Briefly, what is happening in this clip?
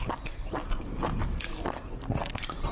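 Chewing and biting of soft steamed dumplings dipped in chili sauce, picked up close to the mouth, with many small mouth clicks throughout.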